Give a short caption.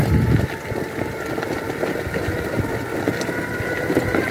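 Extreme X8 power wheelchair driving over a gravel road: its electric drive motors whine, the pitch rising and falling with speed, over the crunch and rattle of the tyres on loose stones.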